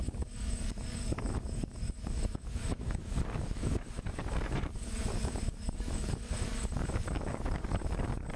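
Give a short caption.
Hexacopter drone's electric motors and propellers running steadily, heard through its onboard camera's microphone.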